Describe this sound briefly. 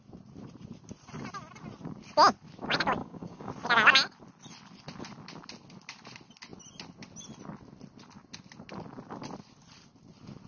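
Bamboo poles and cut leafy branches being handled while a bed frame is built, giving scattered knocks, clicks and leaf rustling. A few short pitched calls, the loudest sounds, come now and then.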